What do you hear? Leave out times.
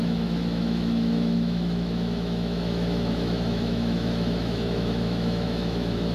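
Indoor skydiving wind tunnel's fans running loudly: a rushing airflow with a steady droning hum.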